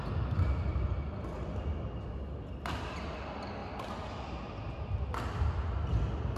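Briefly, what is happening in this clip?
Badminton rackets striking shuttlecocks on several courts, with short high shoe squeaks on the court mats.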